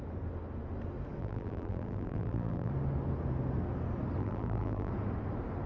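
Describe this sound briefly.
Downtown street ambience: a steady hum of road traffic.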